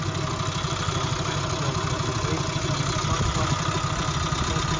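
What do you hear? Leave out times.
A 1995 Suzuki Jimny Sierra's 1.3-litre eight-valve four-cylinder engine idling steadily, heard close up in the open engine bay with an even, fast pulsing beat.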